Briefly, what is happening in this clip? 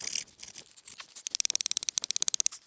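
A blade cutting a notch into a wooden pole, in runs of rapid rasping strokes with short pauses between them.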